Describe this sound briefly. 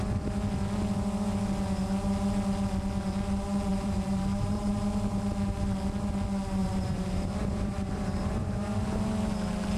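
Drone's electric motors and propellers whirring steadily, recorded by the camera on the drone: a strong hum with a stack of higher tones that waver slightly in pitch.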